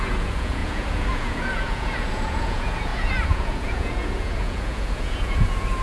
Ares: sound ambience from the balcony in a coast village in the Northwest of Spain
A Coruña, Spain